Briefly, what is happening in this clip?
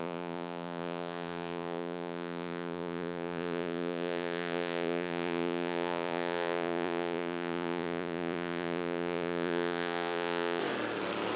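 Mud-racing pickup truck's engine at full throttle, its pitch rising and falling again and again as the throttle is lifted and reapplied around the track.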